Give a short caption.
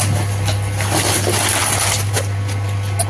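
Close-up eating sounds: chewing and mouth noises while eating rice by hand, with crinkles and rustles of paper food wrappers.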